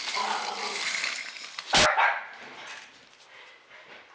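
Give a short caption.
A puppy barking sharply in alarm at a wind-up toy.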